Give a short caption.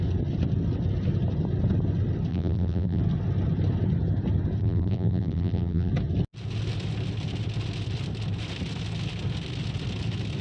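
Steady road noise heard from inside a moving car in the rain: a low engine and tyre rumble with the hiss of rain and wet tarmac.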